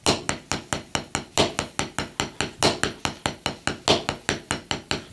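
Drumsticks playing a double paradiddle on a rubber practice pad that sits on a snare drum: a steady run of crisp strokes, about five a second, with an accented stroke opening each six-note group.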